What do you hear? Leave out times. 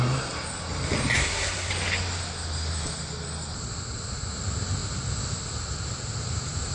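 Mountain bike ridden past on a dirt trail.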